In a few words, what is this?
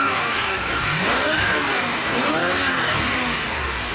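boat engine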